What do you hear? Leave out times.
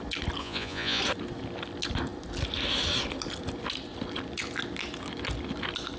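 Biting and chewing into crispy fried chicken drumsticks, with many sharp, irregular crunches of the breaded skin. A faint steady hum runs underneath.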